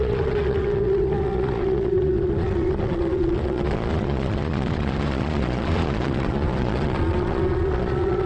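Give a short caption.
Racing motorcycle engine at high revs, recorded on board with wind rushing over the microphone.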